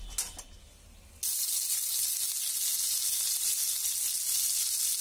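Sliced red onions dropped into hot oil in a nonstick frying pan, setting off a loud, steady sizzle that starts suddenly about one and a half seconds in. A couple of light knocks come just before it.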